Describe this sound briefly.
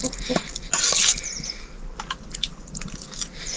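Goat bleating.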